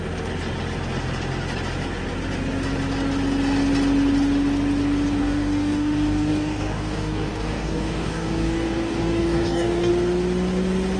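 Tractor engine running and driving a hammer mill feed mixer through its PTO shaft. A whine climbs slowly in pitch as the mill spins up, and a second, lower whine rises near the end.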